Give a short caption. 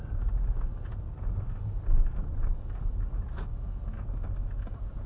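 Car running through a left turn and down a street, heard inside the cabin as a steady low engine and road rumble.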